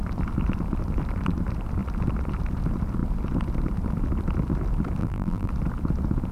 Andreikėnai, Lithuania, water spring
HYdrophone was buried in sand and stones near spring to discower low rumble of water running in the ground
Utenos apskritis, Lietuva